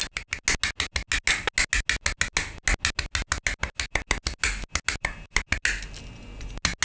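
Rapid run of sharp snips from side-cutter nippers clipping plastic model-kit parts off their runners, several clicks a second. A short scrape comes near the end.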